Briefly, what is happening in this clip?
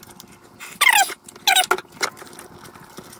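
Small metal parts clicking, rattling and scraping as cable ring terminals are handled and fitted onto a battery terminal bolt inside a plastic jump-starter case.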